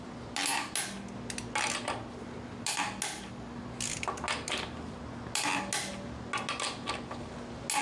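Click-type torque wrench and steel socket working lug nuts: short groups of sharp metallic clicks and clinks about once a second, as the socket goes onto each nut and the wrench clicks when the nut reaches its set torque of 120 ft-lbs.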